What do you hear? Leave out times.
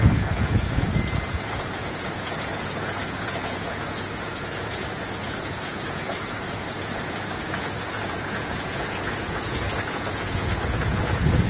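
Heavy rain pouring steadily onto a street and porch.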